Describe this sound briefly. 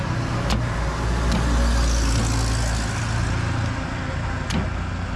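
Road traffic with a motor vehicle passing close by.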